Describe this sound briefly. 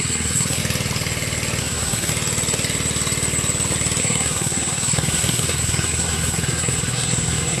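Hand tractor's single-cylinder engine running steadily while plowing a flooded rice paddy, with an even chugging beat.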